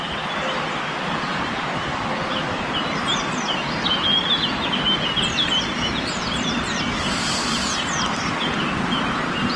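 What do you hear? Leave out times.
Songbirds chirping around the pond, many short, quick, falling notes in scattered bursts over a steady outdoor hiss.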